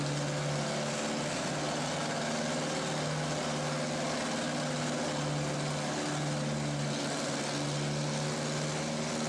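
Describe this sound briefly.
Antique tractor engine running steadily at an even speed, without revving up.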